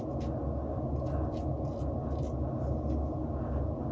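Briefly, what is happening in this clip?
Stainless steel Timeless safety razor with a Feather blade scraping through lathered stubble around the mustache.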